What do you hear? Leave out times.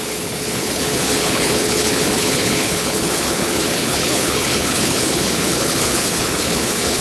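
Automatic yarn winding machines running in a spinning mill.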